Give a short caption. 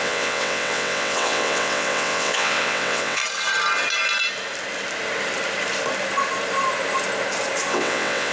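QTJ4-26A concrete block making machine running.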